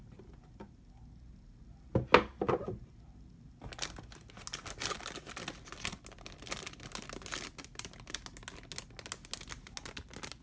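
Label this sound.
plastic bag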